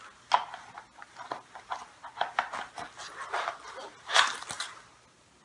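Nylon jacket rustling as it is swept back, with clicks and scrapes of a Glock 17 pistol going into and out of a Kydex outside-the-waistband holster. A sharp click comes about half a second in, and the loudest burst of scraping comes near the end as the pistol is drawn.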